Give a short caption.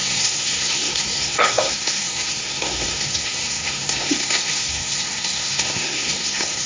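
Diced pancetta sizzling in oil in a nonstick frying pan, stirred with a wooden spoon that knocks and scrapes against the pan now and then.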